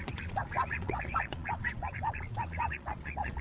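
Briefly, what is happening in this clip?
Five-week-old ducklings, including a Pekin, calling in quick runs of short quacks.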